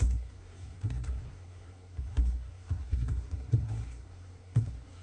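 Typing on a computer keyboard: short runs of keystrokes with pauses between them, and a lone keystroke about four and a half seconds in.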